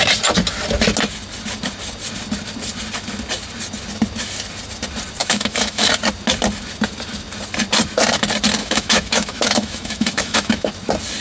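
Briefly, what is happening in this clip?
Small trowel and gloved hand working wet deck mud around a plastic shower-drain flange.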